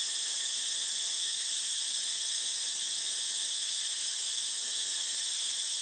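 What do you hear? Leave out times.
Steady, high-pitched insect chorus droning without a break.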